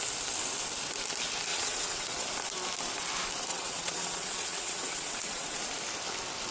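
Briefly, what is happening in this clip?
Beef ribs sizzling on a grill over charcoal briquettes in a cast-iron camp oven as barbecue sauce is brushed on: a steady hiss with scattered crackles and pops.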